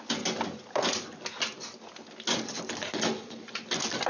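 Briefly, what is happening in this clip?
A teething white Shiba Inu puppy barking in repeated short bursts, with clicks and rattles from the wire bars of its pen as it bites at them.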